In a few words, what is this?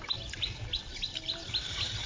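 bird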